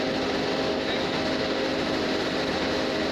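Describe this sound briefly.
Concrete mixer truck's diesel engine running steadily at low revs as the truck creeps forward.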